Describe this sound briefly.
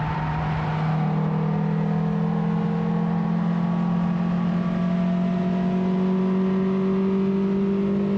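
In-car sound of a Toyota Yaris's 1.5-litre 1NZ-FE four-cylinder engine held at high revs on track, with a steady engine note that creeps up slowly.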